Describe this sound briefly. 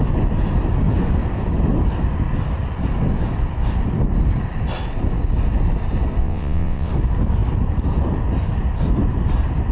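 Wind buffeting the microphone of a chest-mounted GoPro Hero 3 on a moving bicycle: a steady, heavy low rush.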